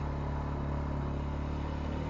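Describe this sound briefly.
A 176 cc ATV engine running while the machine is ridden, loud and steady.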